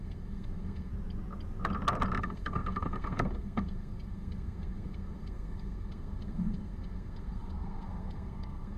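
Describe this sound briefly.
Car cabin noise picked up by a dashcam.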